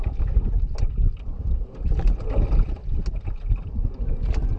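Canoe being rowed with an EZ-Row oar rig, with a sharp knock from the oars about once a second at each stroke. Water splashes and wind buffets the boat-mounted microphone with a heavy rumble.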